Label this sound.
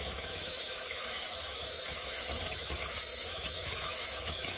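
hand mixer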